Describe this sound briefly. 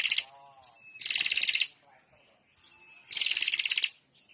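Female prenjak (prinia) giving its rapid, buzzing trill, the 'ngetir' call used as a lure.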